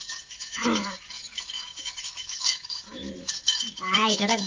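A steel plate clinking as it is handled, with short bursts of voices and laughter that grow loudest in the last second.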